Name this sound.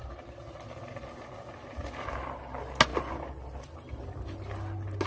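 ladle stirring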